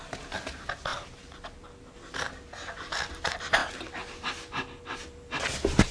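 A puppy panting quickly during rough play, with irregular scuffs and clicks of paws and claws on a linoleum floor and a louder scuffle near the end.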